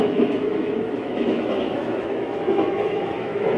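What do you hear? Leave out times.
Large-scale model train running along an overhead track loop: a steady rumble of its wheels on the rails.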